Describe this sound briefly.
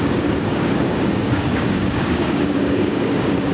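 Freight train passing close by: a diesel locomotive's engine note grows louder as it approaches.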